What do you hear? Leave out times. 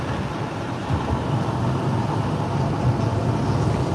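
Steady road noise inside a moving car: tyres on the road and a low rumble heard through the cabin.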